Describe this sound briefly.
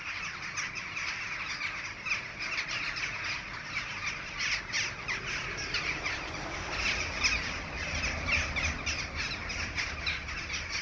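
A large flock of crows calling continuously overhead, many cawing calls overlapping at once.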